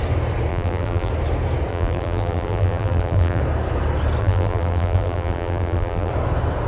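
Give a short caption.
Open-air trackside ambience: a steady low rumble.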